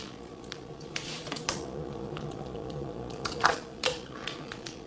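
Light handling noise: scattered small clicks and taps, with two louder short sounds near four seconds in, over a steady low hum.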